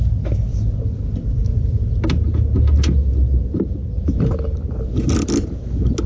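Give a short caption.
Hands handling parts in a car's empty headlight opening.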